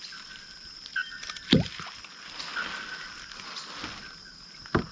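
A few hollow knocks and bumps on a plastic sit-on-top kayak as gear is handled aboard, the loudest a thud about one and a half seconds in, over faint outdoor background with a steady high whine.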